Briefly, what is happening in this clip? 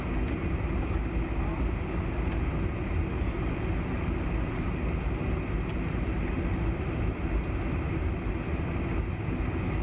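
Steady cabin noise of a Boeing 747-400 taxiing: the low rumble and hum of its four engines at taxi power, heard through the fuselage.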